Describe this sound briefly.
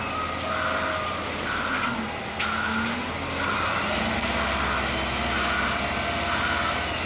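Large boat-handling forklift running with a boat on its forks.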